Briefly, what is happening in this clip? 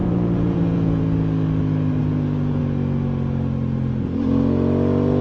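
Aprilia Tuono 660's parallel-twin engine under way on the road, heard from on the bike.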